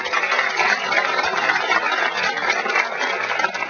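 Audience clapping: a steady, even sound of many hands applauding after a line in a speech.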